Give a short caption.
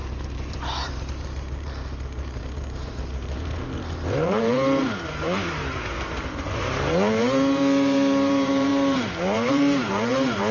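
Polaris Khaos 9R snowmobile's two-stroke twin engine idling low.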